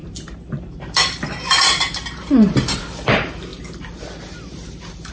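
Metal spoons clinking against ceramic soup bowls during eating: a few separate clinks, the sharpest about three seconds in.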